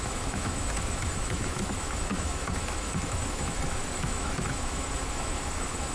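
Typing on a computer keyboard: a dozen or so irregular key clicks, stopping about five seconds in.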